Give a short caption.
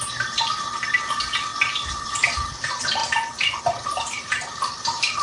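Small ceramic tabletop cascade fountain, water trickling from pitcher to pitcher into the tiered bowls with a faint, constant patter of drips.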